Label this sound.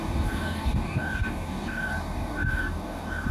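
backup alarm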